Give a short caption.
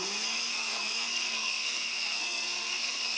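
Countertop blender with a glass jar starting up and blending ice cubes into a chocolate and cream drink.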